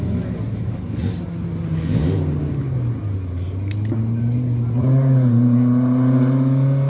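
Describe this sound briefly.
Car engine running and accelerating.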